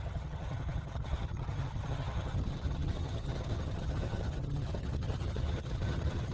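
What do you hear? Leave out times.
CH-47 Chinook tandem-rotor helicopter running on the ground with its rotors turning: a steady, loud, fast rotor thump under a high, even turbine whine.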